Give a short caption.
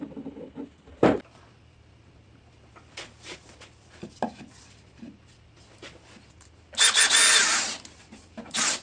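Cordless drill running in several short bursts as it bores into a wooden sphere held on a lathe.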